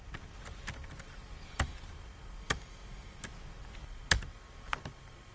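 Computer keyboard keystrokes: a handful of separate, unevenly spaced key clicks, the loudest a little past four seconds in.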